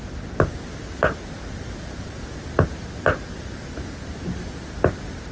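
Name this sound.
remote button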